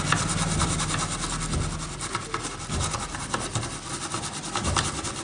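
Bristle brush scrubbing a motherboard's audio IC with thinner: a rapid, scratchy rubbing. A low steady hum runs beneath it and fades out about two seconds in.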